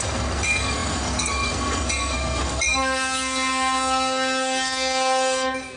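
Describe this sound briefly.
Freight train's diesel locomotives rolling through a grade crossing, the lead unit sounding its chime horn in the crossing pattern.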